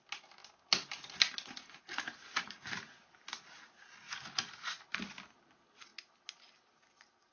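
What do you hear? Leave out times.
A clear plastic blister pack being pried and torn open by hand: the plastic crackles and crinkles in irregular bursts with sharp snaps.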